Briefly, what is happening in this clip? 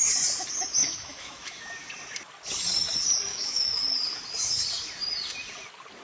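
High-pitched animal calls.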